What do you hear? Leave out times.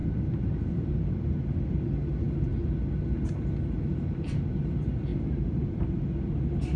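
Cabin noise inside a Boeing 737 taxiing: a steady low rumble of the jet engines at taxi power and the airliner rolling along the taxiway.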